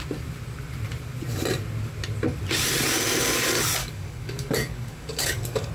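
Cordless drill running for about a second as it bores through the metal bracket on a pressure-cooker lid, enlarging a hole. Light clicks and clatter of the bit and tools being handled before and after.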